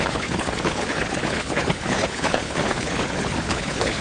Tausendfüssler - heima®t Talfinger Uferstrasse Einsteinmarathon
Die Läufer des Einsteinmarathon 2014.
heima®t - eine klangreise durch das stauferland, helfensteiner land und die region alb-donau
Ulm, Germany